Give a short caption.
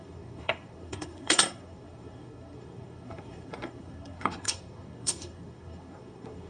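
Hand tools and a small metal part clinking against a bench vise and the workbench: a scatter of short metallic clinks and clanks.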